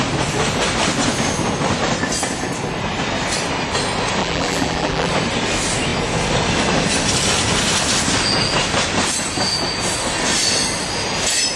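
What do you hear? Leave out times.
CSX freight train's open-top cars rolling past, the wheels rumbling and clacking over the rails.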